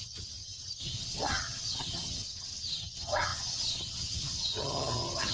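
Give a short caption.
Young American Staffordshire terrier puppies vocalizing in rough play as they are wrestled.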